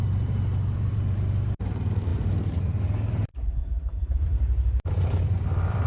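Engine of a side-by-side utility vehicle running steadily as it drives, a low hum heard from the seat. The sound breaks off and resumes abruptly twice at cuts between clips, and is lower in pitch for a stretch past the middle.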